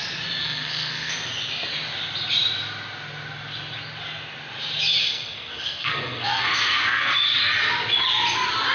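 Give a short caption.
Birds chirping and squawking, many short high calls scattered over a steady low hum.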